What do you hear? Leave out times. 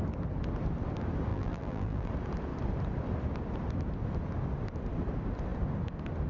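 Storm wind buffeting the microphone as a steady low rumble with constant small crackles, over heavy surf breaking.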